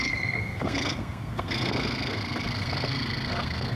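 German Shepherd puppy whining high-pitched as it grips and tugs a toy: a couple of short whines, then one long held whine from about two seconds in until near the end.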